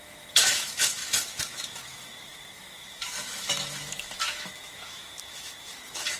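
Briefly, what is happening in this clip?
A metal shovel scraping up hot coals from a campfire and tipping them onto a cast-iron camp oven's lid: a series of about half a dozen scrapes and clinks.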